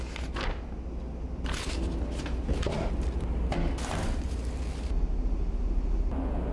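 Plastic wrapping crinkling and rustling in a string of short bursts as it is handled and pulled off, over a steady low hum.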